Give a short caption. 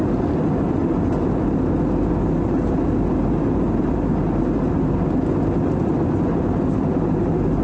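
Steady cabin noise of an Airbus A320-family jet airliner in cruise, heard from a window seat: engines and air rushing past the fuselage as an even, unchanging low rumble.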